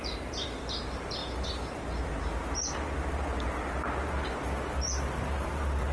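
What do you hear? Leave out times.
Canary Islands chiffchaff singing faintly.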